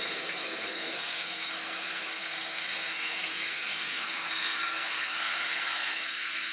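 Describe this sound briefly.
Electric horizontal band sawmill running and its blade sawing through wood: a loud, steady hiss of the cut with the hum of the drive motor underneath.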